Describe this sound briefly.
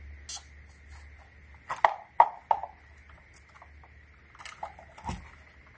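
Scattered clicks, taps and short scrapes of hard plastic being handled as a battery pack of 18650 cells is worked out of a handheld vacuum's plastic housing.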